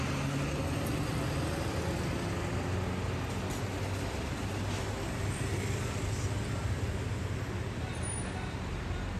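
Steady street traffic noise, with diesel bus engines running as buses pull away and pass close by.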